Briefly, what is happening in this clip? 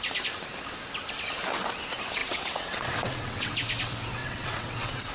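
Rainforest night chorus of insects and frogs: a steady high insect trill under scattered short chirping calls.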